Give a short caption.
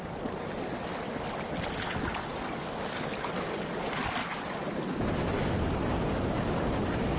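Wind buffeting the microphone and water rushing along the hull of a Hobie Tandem Island sailing kayak as it crosses a surf bar.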